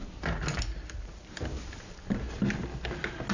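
Light knocks and rubbing of a wooden shelf bracket being handled and positioned against wooden benchwork framing, with a sharper wooden click shortly before the end.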